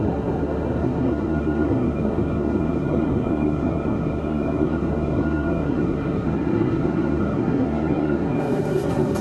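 Steady drone of a Boeing 737's turbofan engines heard inside the cabin from a seat beside the engine, with several steady hum tones running through it. It cuts off abruptly near the end.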